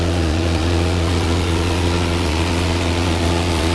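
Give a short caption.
Single-engine high-wing light aircraft's piston engine and propeller heard from inside the cabin: a loud, steady drone.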